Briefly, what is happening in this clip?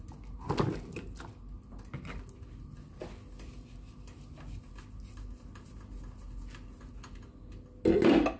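Kitchen handling noises as cookware and food are moved and set down: a few short noisy bursts.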